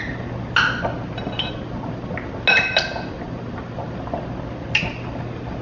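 Metal spoon clinking against a glass mixing bowl and a small bowl while scooping out flour mixture: a handful of sharp, brief clinks with a short ring, the loudest about two and a half seconds in.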